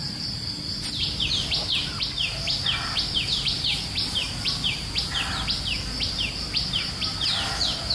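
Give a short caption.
Outdoor nature ambience.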